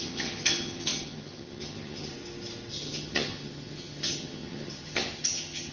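Scissors snipping through brown kraft paper, a series of short crisp cuts: several in quick succession in the first second, then single snips a few seconds in and near the end.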